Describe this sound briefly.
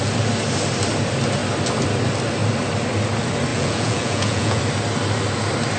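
Rice and egg noodles cooking in broth in a pan on a gas stove, over a steady low hum.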